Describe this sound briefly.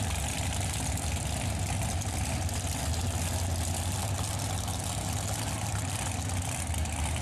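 First-generation Chevrolet Corvette engine idling steadily at the drag strip starting line, a low, even rumble.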